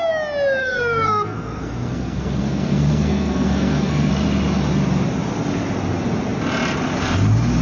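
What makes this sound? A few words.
fire truck siren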